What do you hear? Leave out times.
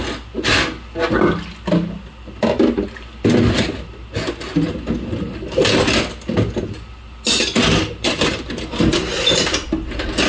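Rubber-gloved hands washing a cup in a sink of soapy water: irregular rubbing strokes of glove on cup, with splashes, sloshes and small knocks.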